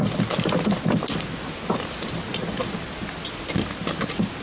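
Footsteps of a person in plastic sandals on dry, cracked mud: quick clicking and crunching steps that grow fainter and sparser as the walker moves away, with a few last faint ticks near the end.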